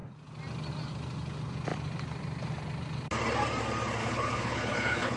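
Steady engine hum of a bus driving along a dirt road. About three seconds in, it gives way abruptly to a backhoe loader's engine running as the machine works its front bucket, with intermittent higher whines over it.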